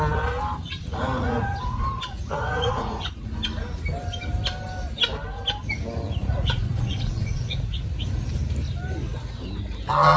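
A flock of domestic geese honking in short, repeated calls, with quieter chirps and clucks in between and a louder burst of calls near the end.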